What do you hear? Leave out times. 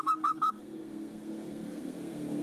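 Male zebra dove (perkutut) singing its territorial call to rivals.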